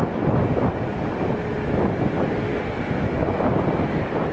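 Jet airliner engines on approach to land, a steady distant noise with a faint whine coming and going, under wind buffeting the microphone.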